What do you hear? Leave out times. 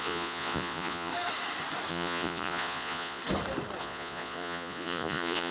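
Ice hockey play on an outdoor rink: skate blades scraping the ice and short knocks of sticks and puck.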